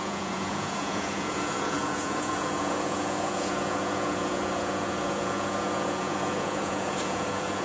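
Heat-shrink tunnel of a notebook shrink-wrapping machine running with a steady hum, its circulating fan and roller conveyor carrying a stack of notebooks through to shrink the film around them.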